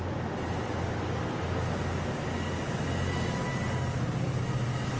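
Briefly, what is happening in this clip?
MARC commuter train of bilevel coaches running away on the rails.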